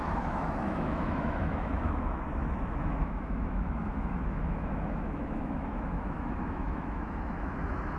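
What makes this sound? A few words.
jet engine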